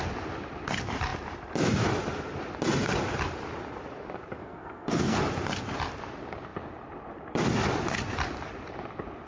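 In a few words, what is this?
firework cake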